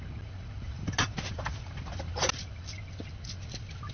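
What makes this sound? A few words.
taps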